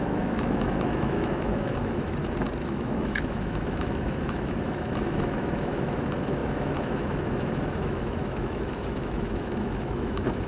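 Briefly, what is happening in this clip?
Car running, heard from inside the cabin.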